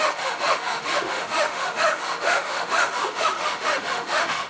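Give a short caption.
Hand-sawing timber with an old tenon saw: rapid, even back-and-forth strokes cutting a tenon for a corner bridle joint.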